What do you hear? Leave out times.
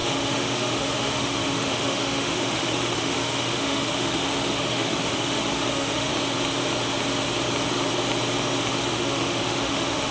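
TIG welding arc burning steadily, a constant hiss with a low hum under it, as the torch runs around a tube joint turned by a welding positioner.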